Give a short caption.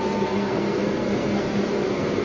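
Peterbilt V100 heavy wrecker's diesel engine running with its hydraulic winch pulling cable under load. It makes a steady drone with several whining tones that slowly slide in pitch.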